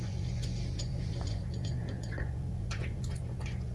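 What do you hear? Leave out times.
British Longhair cat eating dry kibble from a ceramic dish: faint, scattered crunches and clicks from teeth and tongue, over a low steady hum.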